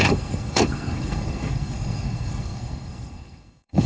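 A couple of sharp clicks or knocks in the first second, then a faint background that fades out to silence near the end.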